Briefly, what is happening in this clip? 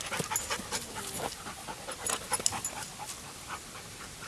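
German Shepherd dog panting close by.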